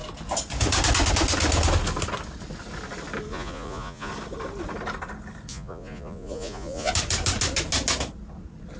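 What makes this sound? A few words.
pigeon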